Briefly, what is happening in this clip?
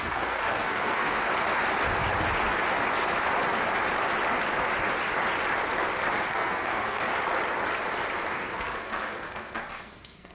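Audience applauding.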